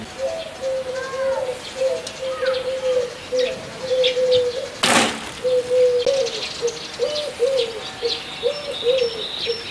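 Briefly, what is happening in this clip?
Two shots from a barebow recurve.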